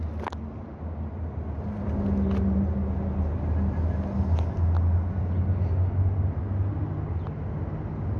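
A motor running steadily with a low hum, joined by a few faint clicks.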